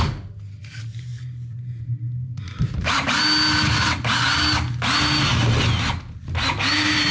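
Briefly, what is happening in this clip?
A series of knocks and taps.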